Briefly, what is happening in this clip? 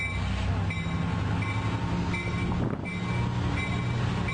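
EMD F59PHI diesel locomotive running as it pulls a passenger train into the station, with a high bell striking at an even pace.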